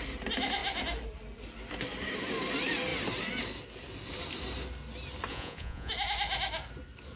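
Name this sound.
goat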